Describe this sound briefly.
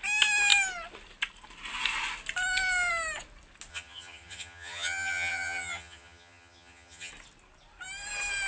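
A cat meowing repeatedly.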